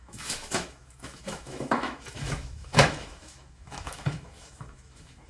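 Irregular knocks and thumps inside an old wooden house, such as footfalls and handling on boards, about six of them and unevenly spaced, the loudest about two and a half seconds in.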